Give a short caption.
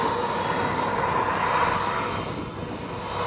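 Merlin turbine engine of a model MiG-29 jet running as the model taxis.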